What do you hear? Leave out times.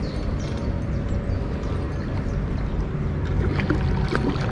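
Wind buffeting the microphone as a steady low rumble.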